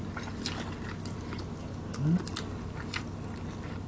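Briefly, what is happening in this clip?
Close-miked mukbang eating sounds: chewing of sticky rice and roast chicken, with scattered sharp clinks of metal spoons against a glass dish and plates.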